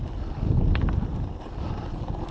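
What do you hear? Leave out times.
Mountain bike riding fast down dirt singletrack, picked up by an action camera on the bike: a steady rumble of tyres on dirt and the rattle of the bike, with wind rushing over the microphone, rising and falling in strength. Sharp clicks and knocks come through now and then.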